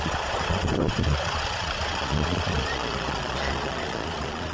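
Leyland Atlantean AN68/1R double-decker bus's Leyland O.680 diesel engine running with a steady low rumble, with a brief loud thump about a second in.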